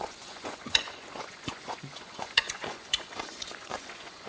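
Close-up eating sounds: chewing and lip smacks, with scattered light clicks of metal chopsticks against the pot and dishes.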